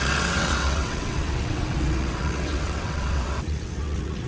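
Outdoor street ambience: road traffic with a steady low rumble and noisy hiss. The background changes abruptly about three-quarters of the way through.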